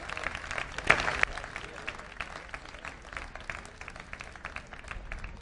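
Audience applause, scattered claps thinning out and fading toward the end, with one louder sharp crack about a second in.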